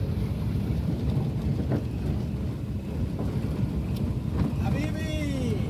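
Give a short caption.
Steady low road and engine noise of a car driving, heard from inside the cabin.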